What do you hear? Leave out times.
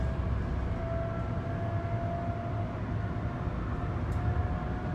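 Light rail train running, heard from inside the passenger car: a steady low rumble under a thin motor whine that slowly rises in pitch.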